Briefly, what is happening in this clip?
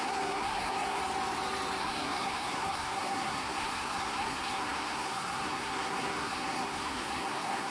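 Small single-cylinder gas engine on a DIY tow-rope rig running steadily through a new muffler, fairly quiet at mid RPM, with its drive chain to the tire wheels audible alongside.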